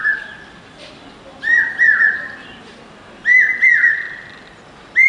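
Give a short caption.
A common hawk-cuckoo (brainfever bird) gives its shrill three-note 'brain-fever' call.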